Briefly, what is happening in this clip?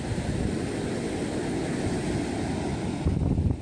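Surf breaking and washing up a sandy beach, with wind buffeting the microphone.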